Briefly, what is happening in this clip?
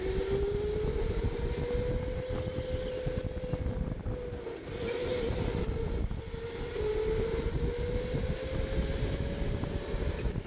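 Electric indoor go-kart motor whining as the kart drives. The pitch rises as it speeds up and dips as it slows, again and again through the corners, over a low rushing noise.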